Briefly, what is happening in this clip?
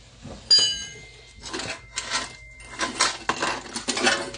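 Scattered metal clinks and clanks as bolts and tools are handled against the car's driveshaft parts.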